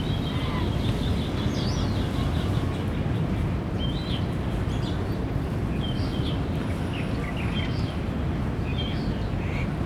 醉月湖, National Taiwan University - Goose calls and Birds sound
Chirp, Goose calls and Birds sound
Zoom H2n MS+XY